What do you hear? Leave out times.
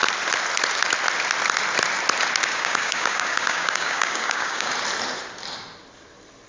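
Audience applauding, with many loud, sharp individual claps standing out above the crowd's clapping.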